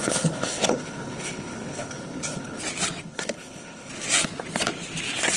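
Baseball cards being flipped through by hand: soft sliding of card stock against card stock, with a handful of sharper flicks and snaps as individual cards are moved through the stack.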